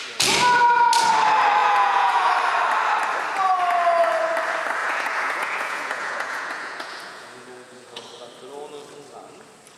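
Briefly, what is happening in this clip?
Kendo fencers' kiai shouts and the sharp cracks of bamboo shinai strikes and stamping feet on a wooden floor, echoing in a large hall.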